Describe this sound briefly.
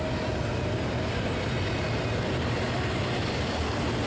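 Two freight trains passing close on adjacent tracks, wheels rumbling and clattering on the rails. Over this, the lead CSX locomotive of the oncoming double-stack train sounds its multi-note horn.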